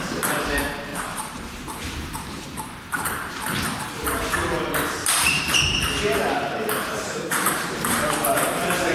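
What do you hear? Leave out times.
Celluloid-style table tennis ball clicking off rubber bats and the table during rallies, sharp ticks coming in runs with short gaps between points, over people talking in a large hall.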